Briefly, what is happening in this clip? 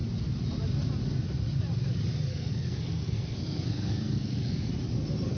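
Many motorcycle engines running at low speed together as a column of motorcycles rolls past, making a steady low drone with no break.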